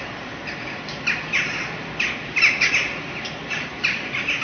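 A bird giving short, repeated chirping calls, irregular at first and coming several a second in the second half.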